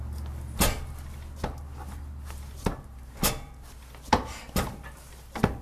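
Ural sidecar motorcycle's boxer-twin engine being turned over on the kickstarter with the engine not firing: about four kicks, each a pair of sharp clunks, to turn over a cold engine before starting it.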